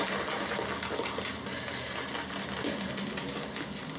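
Shaving brush whipping a thick, creamy shaving-soap lather in a bowl: a steady wet stirring with many small clicks, and a sharper click about three seconds in.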